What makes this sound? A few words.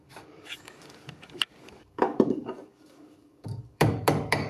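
hammer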